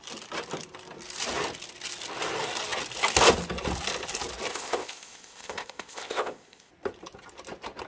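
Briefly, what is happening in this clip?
Clear plastic packaging being handled: a thin plastic bag and blister tray crinkling and rustling in irregular bursts, with light clicks and taps as parts are pulled out.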